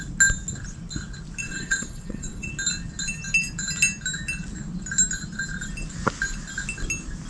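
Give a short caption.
Bells worn by a herd of goats clinking irregularly as the goats move about, over a low steady rumble.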